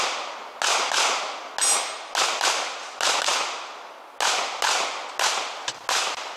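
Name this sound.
gunshots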